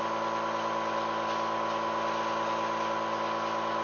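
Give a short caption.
Small air compressor running with a steady hum, along with the hiss of an airbrush spraying paint.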